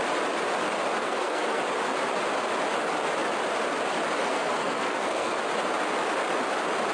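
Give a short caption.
Waterfall in three strands plunging into a pool: a loud, steady rush of falling water.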